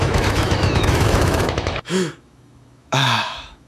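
A loud, rapid rattling clatter that cuts off suddenly about two seconds in, then a man's short voiced grunt and a long waking sigh.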